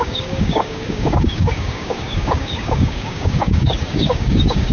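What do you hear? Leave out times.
A mother hen clucking among her newly hatched chicks, which peep in quick short chirps.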